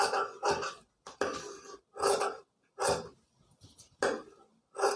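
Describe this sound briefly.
Large tailor's shears snipping through two layers of coat fabric held together.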